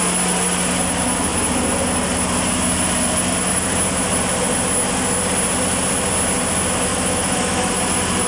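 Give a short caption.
Perkins 2200 series diesel generator engine running steadily at governed speed while carrying about 194 kW on a load bank, with a steady drone.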